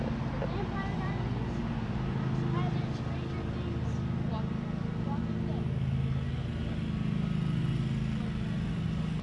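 Road traffic at an intersection: a steady low hum of car and truck engines, with faint talking over it.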